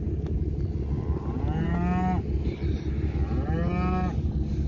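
Beef cows mooing: two drawn-out calls about two and four seconds in, each around half a second long, with another starting right at the end, over a steady low rumble.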